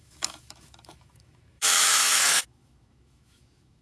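A few handling clicks and knocks against the pipe, then a power tool run in one short burst of just under a second that starts and stops abruptly.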